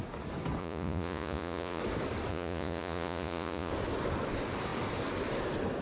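A river swollen with spring runoff, running fast over riffles and rocks past a small raft: a steady rush of water, with some wind buffeting the microphone.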